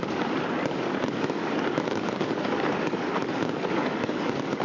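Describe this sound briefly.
Fireworks display firing without let-up: a dense barrage of rapid crackles and bangs from ground fountains and aerial shells that burst into crackling sparks.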